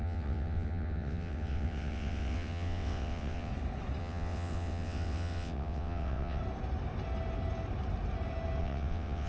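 Heavy diesel earthmoving machinery, a Shantui bulldozer and dump trucks, running with a steady low rumble. About two-thirds of the way in, a short beep starts repeating about once a second.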